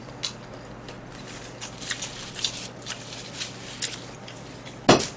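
People chewing food, with small wet mouth smacks and clicks, over a steady low hum. A single sharp knock about five seconds in is the loudest sound.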